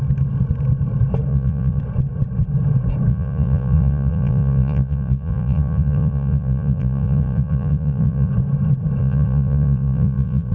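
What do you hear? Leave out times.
Steady wind and road rumble picked up by a handlebar-mounted action camera on a moving bicycle, heaviest at the low end and unbroken throughout.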